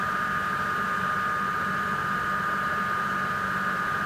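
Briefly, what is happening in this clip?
Krantz 120 cm centrifugal extractor spinning during a test run: a steady high whine with a low hum beneath it, unchanging throughout.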